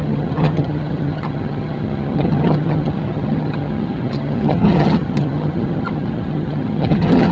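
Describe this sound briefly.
Car cabin noise while driving on a wet road: steady tyre and engine noise.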